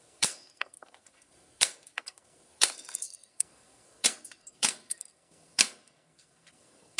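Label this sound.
air gun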